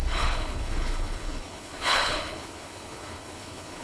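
A woman breathing heavily: two breaths, about two seconds apart, over a low rumble that cuts off about one and a half seconds in.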